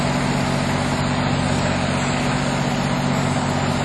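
A steady low hum of several constant tones, with an even hiss over it; nothing starts, stops or changes.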